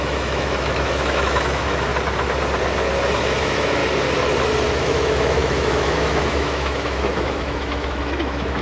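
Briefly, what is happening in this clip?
Diesel engines of heavy earthmoving plant, an articulated dump truck and an excavator, running and revving up and down.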